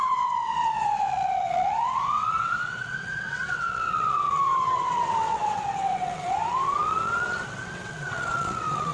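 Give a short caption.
Emergency vehicle siren wailing in slow, regular cycles: each cycle sweeps up quickly.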